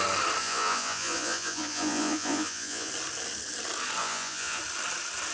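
Garden hose spraying water onto plastic chicken waterers to rinse droppings off them: a steady rush of spray.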